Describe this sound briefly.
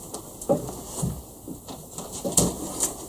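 Paper rustling with scattered small taps and knocks as papers and envelopes are handled at a table, over faint room noise.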